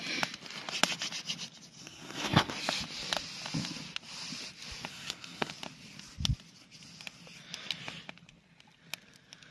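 Wood campfire crackling: scattered, irregular sharp pops over a faint rustling hiss, with a dull thump about two and a half seconds in and another about six and a half seconds in.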